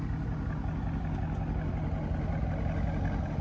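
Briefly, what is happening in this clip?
Dodge Charger Scat Pack's 6.4-litre HEMI V8 idling steadily.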